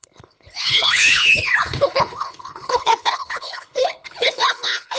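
A woman lets out a high shriek of fright lasting about a second, startled by someone in a clown mask, then breaks into a run of quick, rhythmic bursts of laughter.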